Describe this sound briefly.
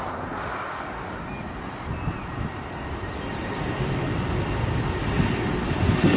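Airbus A330-900neo's two Rolls-Royce Trent 7000 turbofans at take-off thrust during the take-off roll and climb-out.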